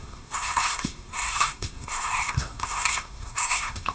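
Fine, reverse-cut aluminium threads of a 1Zpresso JX hand grinder being unscrewed by hand, giving a string of faint, short scraping strokes with a few small ticks as the metal parts turn against each other.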